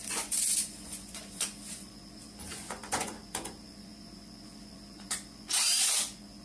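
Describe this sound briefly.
Scattered clicks and knocks of hand work on a desktop computer's steel case, with a few short bursts of a power drill driving screws.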